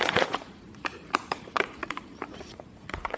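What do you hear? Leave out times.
Handling noise from a plastic cup of apple juice being picked up and moved about: a run of irregular clicks and knocks.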